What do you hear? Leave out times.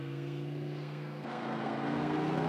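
Type 90 tank's ten-cylinder two-stroke diesel engine running under way, heard from on the hull, its whine rising and falling as the tank speeds up and slows.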